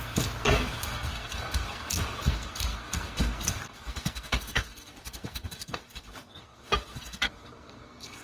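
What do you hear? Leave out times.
A wooden spatula stirring and tossing bean sprouts in sauce in a stainless steel pan.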